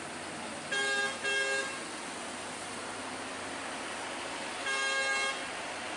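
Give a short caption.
Steady road noise of heavy vehicles' engines, broken by horn blasts.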